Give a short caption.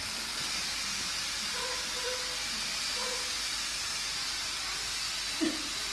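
A steady hiss.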